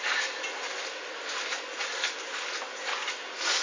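A hand kneading and squeezing raw beef mince mixed with egg in a stainless steel bowl: soft, irregular wet squelches, several a second.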